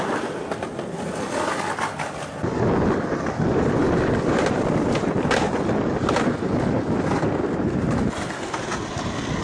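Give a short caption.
Skateboard wheels rolling over rough concrete, with repeated sharp cracks of tails popping, boards landing and slapping the ground as tricks are tried.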